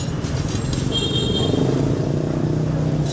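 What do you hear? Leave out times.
Street traffic of motorbikes and cars, engines running in a steady low rumble.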